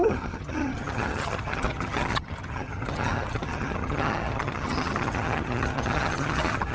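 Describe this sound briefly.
Mountain bike riding fast down a dry, stony dirt trail: continuous tyre noise over loose dirt and rocks, with a steady low rumble and many short rattles and knocks from the bike.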